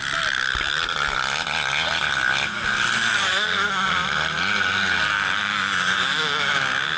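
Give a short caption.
Several motocross bikes running hard up a dirt climb, their engine pitch rising and falling as riders rev and shift, with bikes overlapping one after another.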